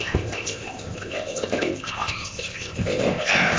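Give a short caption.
A bare hand squeezing and mixing chopped onions and green chillies into tamarind water in a steel pot: irregular squelching and sloshing of liquid.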